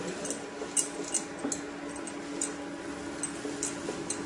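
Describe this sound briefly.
Wooden spatula stirring masala-coated green peas in a nonstick frying pan: irregular sharp clicks and soft scrapes of the spatula against the pan, over a steady low hum.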